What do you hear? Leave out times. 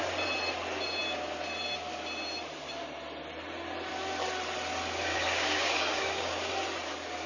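R&L JC60 skid steer loader's engine running steadily as it drives and turns.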